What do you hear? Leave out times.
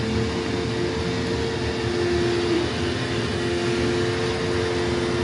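A steady mechanical hum from a small motor or fan running, with two steady tones over it.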